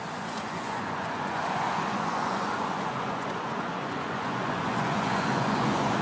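Road traffic: the rush of a car going by swells and eases, and a steady low engine hum joins about four and a half seconds in.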